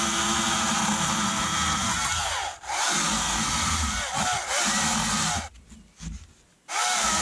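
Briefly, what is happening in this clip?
Oregon CS300 battery-powered chainsaw cutting a log in several bursts, with short pauses between them. Its motor whine sags in pitch as the chain loads up in the wood and rises again as it frees.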